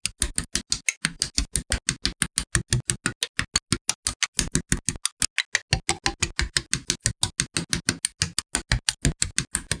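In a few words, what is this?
model kit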